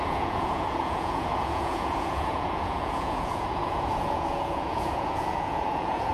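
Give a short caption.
Cabin noise inside an SMRT C151C metro train running through an underground tunnel: a steady rumble of wheels on rail, with faint whining tones over it.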